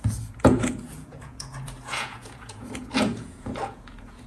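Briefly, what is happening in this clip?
Handling of a small cordless airbrush compressor and its charging cable.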